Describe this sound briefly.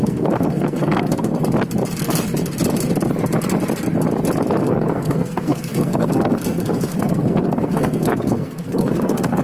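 A car driving along the road, heard from inside: a steady rumble of tyres and engine, with wind buffeting the microphone.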